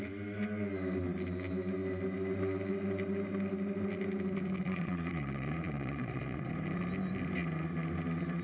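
Onboard sound of a DJI F450 quadcopter's electric motors and propellers whirring as it lifts off from the grass and flies. The pitch swings up and down about half a second in, then holds fairly steady, dipping slightly midway.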